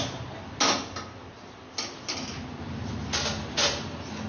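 Sharp clicks and knocks of a nonstick frying pan and kitchenware being handled on a stainless steel gas stove, about seven in all, the two loudest in the first second.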